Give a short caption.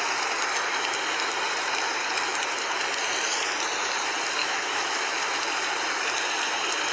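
Steady, even hiss of noise, like a rain or white-noise bed.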